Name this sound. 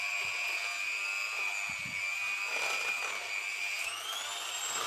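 hand mixer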